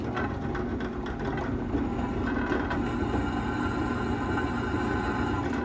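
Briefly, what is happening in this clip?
Drill press twist bit cutting into a cast aluminium headstone.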